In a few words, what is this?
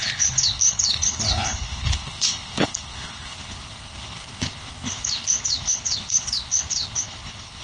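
songbird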